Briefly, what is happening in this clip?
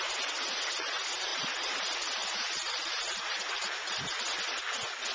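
Steady hiss of a rider sliding down a ski run, snow scraping under the board or skis, on soft, slow spring snow.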